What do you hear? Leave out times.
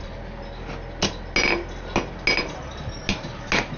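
Hand hammer striking hot steel on an anvil while a small drawer pull is bent over the horn: a few sharp blows.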